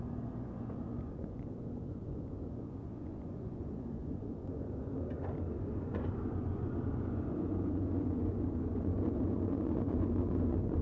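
Kawasaki sport bike's inline-four engine running steadily, loud and close to the microphone, with the lower tones strengthening about seven seconds in.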